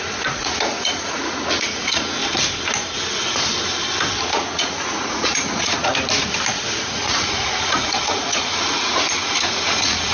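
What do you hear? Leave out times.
Paper baking cup forming machine running.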